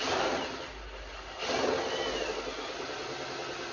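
Cordless drill running steadily, spinning the bandsaw vise's lead screw to open the movable jaw. It starts just after the beginning and gets louder about one and a half seconds in.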